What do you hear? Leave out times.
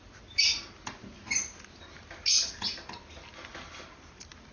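Young Xoloitzcuintli puppies squeaking: about six short, high-pitched squeaks at irregular intervals.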